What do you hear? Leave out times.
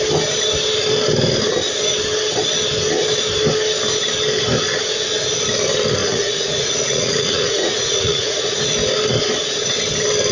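Electric hand mixer running at a steady speed, its beaters whipping egg whites into a foam in a glass bowl: a constant motor whine with the churning of the beaters underneath.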